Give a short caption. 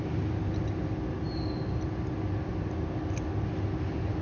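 Steady low background hum, with three sharp clicks from handling a fishing hook held in a vise and braided line.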